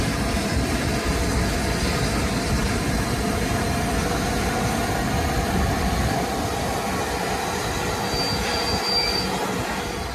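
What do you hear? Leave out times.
Steam locomotive 35028 Clan Line, a Bulleid Merchant Navy class Pacific, moving through the station with its Pullman train: a steady rumble of wheels and running gear.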